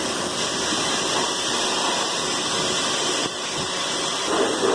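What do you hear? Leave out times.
Pressure washer running, its water jet spraying onto a dirt bike's wheels.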